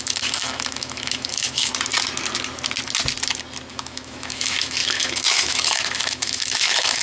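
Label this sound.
foil wrapper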